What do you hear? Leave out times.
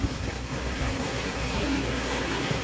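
Snow blower's small gas engine running steadily as it throws snow.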